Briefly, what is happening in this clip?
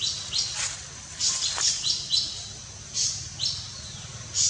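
A bird calling over and over.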